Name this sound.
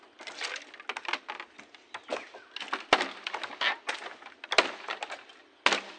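bamboo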